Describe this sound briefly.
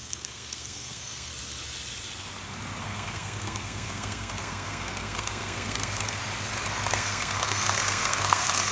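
N-gauge model train running along its track: a crackly rolling rattle with a faint motor whine, growing louder as the train approaches and passes.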